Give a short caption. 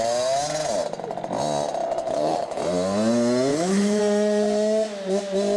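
Small two-stroke engine of a child's mini dirt bike revving as the bike pulls away.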